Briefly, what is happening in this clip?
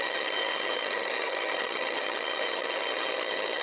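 Helicopter turbine engine and rotor running steadily in a low hover: a constant noise with a steady whine at several fixed pitches.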